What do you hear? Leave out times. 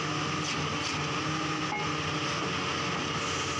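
Borewell drilling rig running steadily under load: a constant engine drone with the even noise of drilling through rock.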